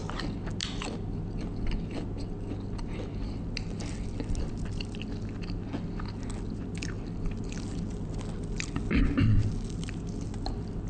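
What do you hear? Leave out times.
A person biting into and chewing crispy breaded fried food, with scattered crunches.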